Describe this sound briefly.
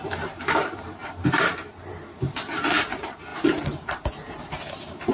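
Wooden spoon stirring and scraping thick bun dough in a plastic mixing bowl, in irregular strokes.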